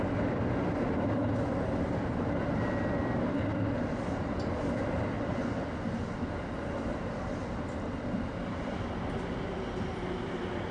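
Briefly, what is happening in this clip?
Tsukuba Express TX-2000 series electric train heard from inside the front car, with wheels-on-rail running noise as it slows into its terminal stop.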